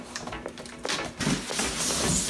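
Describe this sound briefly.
Unpacking a computer case: the case in its plastic bag and foam end caps is pulled up out of a cardboard box, with rustling, squeaking foam and cardboard scraping, and a few dull thumps.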